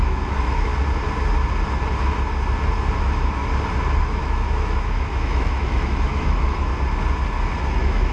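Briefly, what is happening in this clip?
Airbus AS350 B3e Écureuil helicopter in flight, its turbine and rotor running steadily, with a high steady whine over a heavy low rumble.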